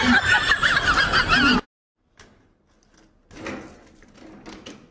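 A loud, wavering cry that breaks off abruptly. Then a key clicks and rattles in a metal door's lock as it is turned.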